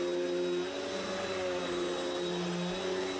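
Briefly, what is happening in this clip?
Bissell PowerForce Helix upright vacuum cleaner running on carpet: a steady motor hum with a thin high whine.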